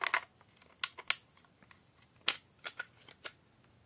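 About eight sharp plastic clicks and snaps as a gumstick rechargeable battery is pushed into a Sony WM-EX610 Walkman and its cassette door is opened.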